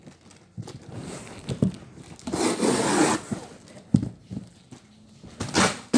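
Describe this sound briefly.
Cardboard shipping box being torn open by hand: a series of short tearing and scraping rips of cardboard.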